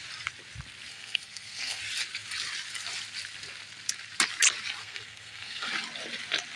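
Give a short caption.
Leaves and stems of berry bushes rustling and crackling as a hand pushes through them to pick berries.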